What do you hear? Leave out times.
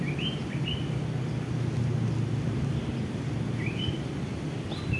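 A small bird chirping: short rising chirps in three brief clusters, over a steady low rumble.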